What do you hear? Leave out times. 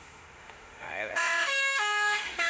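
ALS intercity bus's telolet horn, a multi-tone air horn playing a quick tune of held notes that step up and down as the bus passes close.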